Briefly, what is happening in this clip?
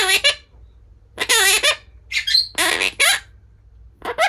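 Monk parakeet talking: a run of short speech-like phrases mixed with squawky calls, about six bursts with short pauses between them.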